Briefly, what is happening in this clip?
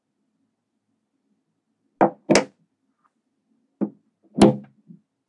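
Small magnetic balls clicking and rattling against one another as they are handled and snapped into place. The clicks come in bursts with silent pauses between.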